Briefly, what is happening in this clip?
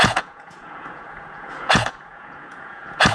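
Airsoft electric rifle (AEG) firing single shots.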